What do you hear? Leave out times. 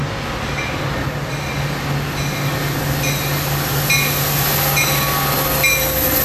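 Metra commuter train of stainless-steel bilevel cars passing close at speed: a continuous rail rumble with a steady run of wheel clicks.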